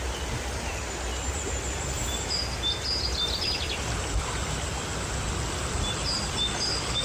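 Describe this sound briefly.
Outdoor ambience: birds chirping in short repeated phrases over a steady wash of background noise.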